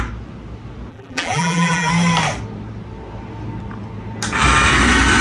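Cheetah remote-control toy excavator's small electric gear motors whirring in short bursts as its boom and bucket move. One burst cuts off just after the start, another runs for about a second around two seconds in, and a third runs from about four and a half seconds to near the end.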